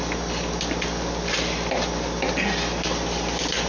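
Scattered faint clicks and crinkles of a plastic turkey wrapper being cut and pulled off with a knife, with a few sharper clicks near the end.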